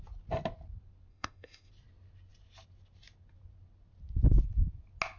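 Scattered clicks and knocks of things being handled on a workbench, with a heavier knock about four and a half seconds in and a sharp click near the end, over a steady low hum.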